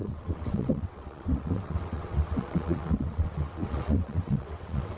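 Fabric rustling and rubbing close to the microphone as a dupatta is arranged over the shoulders, an irregular run of low muffled bumps and brushing.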